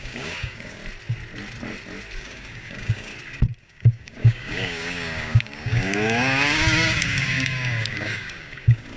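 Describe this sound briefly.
Enduro motorcycle engine revving up and down over and over as the rider works the throttle through a tight obstacle section.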